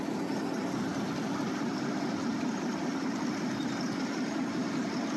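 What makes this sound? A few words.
miniature locomotive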